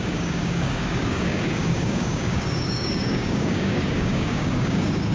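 Road traffic on a rain-soaked street: car tyres hissing through water on the road over the low running of engines. A few brief high-pitched squeaks come in about three seconds in and again near the end.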